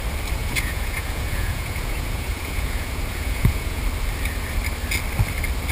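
Open-top Jeep Wrangler driving slowly over a dirt track: a steady, low engine and tyre rumble, with a single light knock from the vehicle a little past halfway.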